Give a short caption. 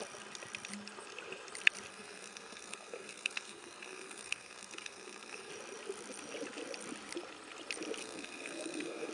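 Underwater sound heard through a submerged camera: a steady muffled hiss with bubbling gurgles now and then and scattered sharp clicks.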